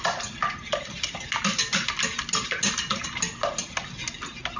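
Fork beating raw eggs in a glass mixing bowl: a fast, uneven run of clinks as the tines strike the glass, with wet stirring between them.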